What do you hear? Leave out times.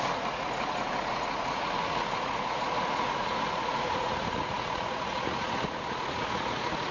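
A 2007 International 9200i's Cummins ISM diesel engine idling steadily.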